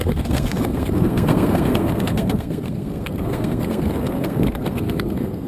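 Choppy water lapping and slapping against the hull of a moored floating clubhouse, with many irregular small knocks and clicks over a steady low rumble of wind and water on the microphone.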